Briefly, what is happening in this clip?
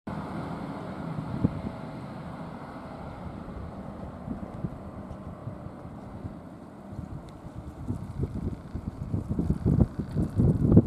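Wind buffeting the microphone over steady outdoor street noise.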